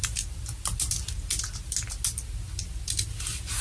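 Typing on a computer keyboard: quiet, irregular keystrokes in quick runs, over a steady low hum.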